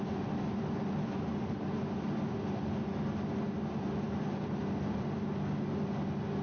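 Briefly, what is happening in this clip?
Scania N113DRB double-decker bus's six-cylinder diesel engine running steadily, its loud hum holding one unchanging note throughout.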